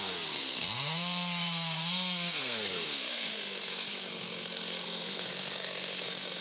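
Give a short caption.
Stihl two-stroke chainsaw cutting into the base of a teak trunk at high revs.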